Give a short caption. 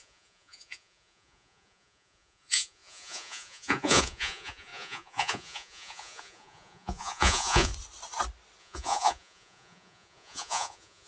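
Hands handling a titanium frame-lock folding knife and a metal kitchen scale: light rubs and clicks.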